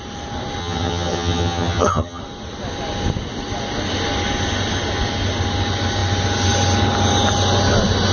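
Jet aircraft engine noise: a steady roar with a thin whine, and a low rumble that builds from about halfway through. A single sharp knock comes about a quarter of the way in, the loudest moment.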